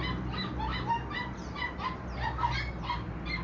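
Several dogs barking and yapping in quick, overlapping high-pitched barks, several a second: an excited greeting as their owner arrives.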